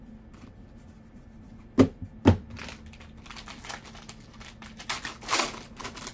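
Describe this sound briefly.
Two sharp knocks.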